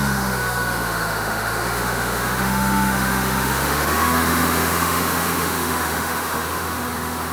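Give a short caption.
Kubota M6240SUH tractor's diesel engine working under load as it pulls a rotary tiller through flooded paddy mud.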